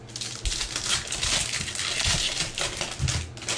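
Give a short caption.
Foil wrappers of 2017-18 Panini Select basketball card packs being torn open and crinkled by hand, in irregular bursts of rustling and crackling.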